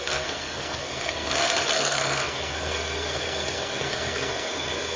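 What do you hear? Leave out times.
Electric hand mixer with a single beater running at a steady hum while whipping a granulated-sugar scrub in a glass measuring jug.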